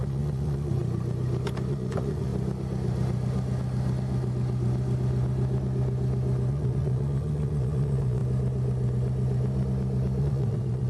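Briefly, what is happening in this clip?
Lancia Delta HF Integrale 16V's turbocharged DOHC 16-valve four-cylinder engine idling steadily.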